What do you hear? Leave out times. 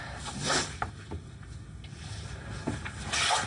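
A woman sniffling and breathing shakily while crying.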